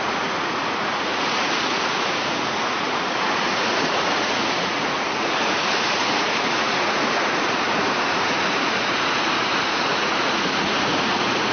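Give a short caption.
Small ocean waves breaking and washing up a beach: a steady surf wash that swells a few times as waves come in.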